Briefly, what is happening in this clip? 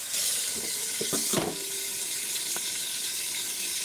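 Rohu fish curry in masala sizzling and frying in a metal kadai, with a metal spatula scraping and knocking against the pan now and then as it is stirred.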